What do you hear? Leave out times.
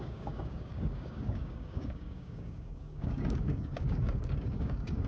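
Vehicle driving on a gravel road, heard from inside the cabin: steady engine and tyre rumble with the crackle of loose stones under the tyres.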